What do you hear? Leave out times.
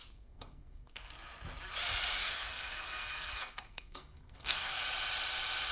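Cordless impact driver on its lowest speed, spinning an M8 x 1.25 thread chaser in an engine block bolt hole to clean out dirt and old Loctite.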